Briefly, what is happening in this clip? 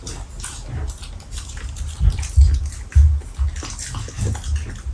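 Shiba Inu eating, chewing and crunching its food in quick irregular clicks.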